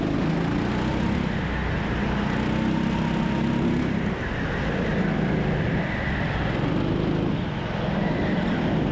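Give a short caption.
A Rimo rental kart's 13 hp engine, heard on board, revving up and dropping back again and again as the kart accelerates out of corners and lifts into the next ones.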